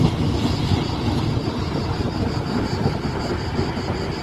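Steady low rumble of locomotives running in a rail yard, with cicadas pulsing about five times a second above it.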